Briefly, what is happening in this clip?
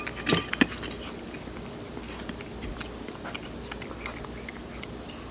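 A cat chewing and licking food from a stainless steel bowl, with small wet clicks throughout.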